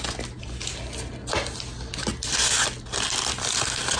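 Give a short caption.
Plastic bag crinkling and rustling as a powdery pressed cornstarch brick is unwrapped by hand.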